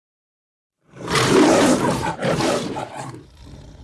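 The Metro-Goldwyn-Mayer logo's lion roar: two roars beginning about a second in, the first longer and louder, the second shorter and trailing off.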